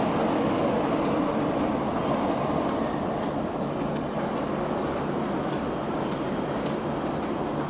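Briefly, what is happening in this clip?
MTR M-Train (Metro-Cammell electric multiple unit) pulling out of an underground station.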